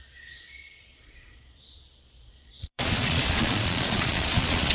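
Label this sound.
hail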